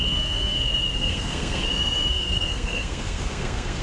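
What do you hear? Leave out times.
Wind buffeting the microphone of a camera on the roof of a moving car, over steady road and engine rumble. A thin, wavering high whistle rides on top for much of the time.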